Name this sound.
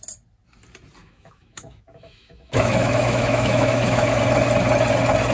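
sewing machine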